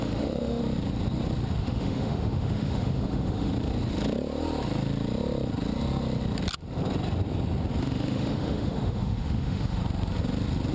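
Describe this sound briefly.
Dirt bike engine running under changing throttle, its pitch rising and falling, under a steady rushing noise as the bike rides a forest trail, heard from the rider's helmet camera.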